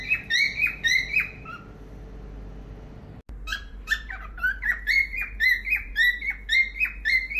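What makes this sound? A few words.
cockatiel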